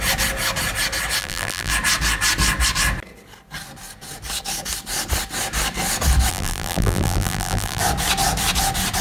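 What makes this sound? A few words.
sanding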